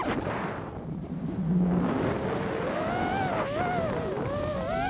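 FPV quadcopter's electric motors and propellers whining. The pitch drops away sharply at the start, a rushing of air fills the next couple of seconds, then the whine comes back and rises and falls with the throttle.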